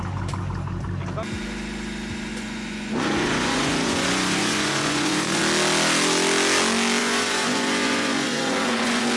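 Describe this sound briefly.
Dodge Challenger's 5.7-litre Hemi V8 with a Dynomax exhaust on a chassis dynamometer.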